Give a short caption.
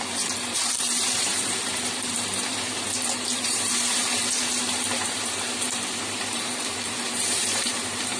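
Marinated fish pieces frying in hot oil in a steel kadai over a medium flame. The oil sizzles with a steady hiss and scattered crackles and pops.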